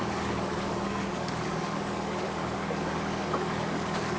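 A small boat's outboard motor running at a steady speed, giving an even hum with no change in pitch.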